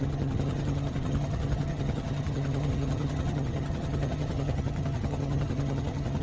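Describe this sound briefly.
Helicopter in flight heard from its open cabin door: the main rotor beats rapidly and steadily over a constant engine and gearbox whine.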